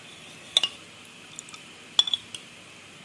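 Metal spoon stirring a cornflour-and-water slurry in a ceramic bowl, clinking sharply against the bowl a handful of times, with a quick run of three clinks about three quarters of the way through.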